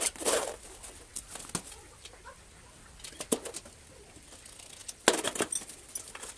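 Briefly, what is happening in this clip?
Hand-handling noise as a rubber inner tube is pushed into a motorcycle tyre on a spoked steel rim: rubbing and rustling of rubber with scattered knocks against the rim.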